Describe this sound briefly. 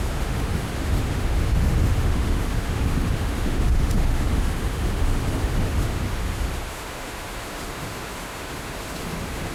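Steady rain falling with rolling thunder.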